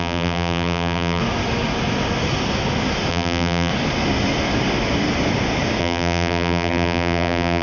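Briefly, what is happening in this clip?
W7 series Shinkansen train pulling out of the platform and gathering speed. The whine of its traction motors rises slowly in pitch, and the rolling noise grows steadily louder as the cars pass.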